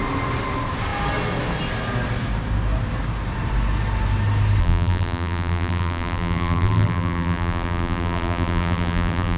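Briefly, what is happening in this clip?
Town street ambience dominated by passing road traffic.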